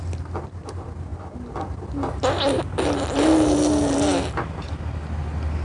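A baby gumming and sucking on an apple slice: scattered wet mouth clicks, then from about two and a half seconds in a wet, buzzing hum from the baby's mouth lasting about two seconds.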